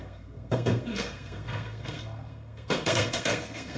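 Round aluminium cake pan being flipped over and set down upside down on a plate to turn out a chilled cake, with metal clatters and knocks. The clatters come about a second in and again around three seconds.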